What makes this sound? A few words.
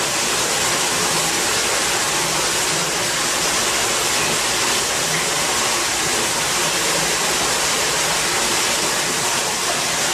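pouring water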